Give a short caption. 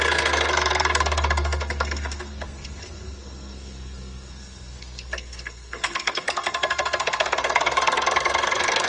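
Doll & Co 348/5 toy steam engine running under steam, a steady mechanical running sound with hiss.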